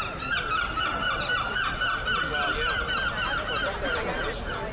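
A gull's long call: a fast run of short, repeated calls, about five a second, lasting some four seconds before it breaks off near the end.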